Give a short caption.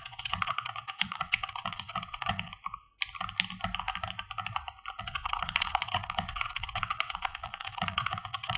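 Keychron K2 mechanical keyboard with lubed, filmed Gateron Yellow linear switches and PBT keycaps, typed on fast, giving a dense, continuous run of keystrokes with a few brief pauses.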